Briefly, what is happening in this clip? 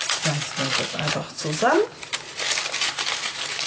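Thin coffee-filter paper crinkling and rustling in a long, irregular run of small crackles as it is pinched and gathered into petals by hand.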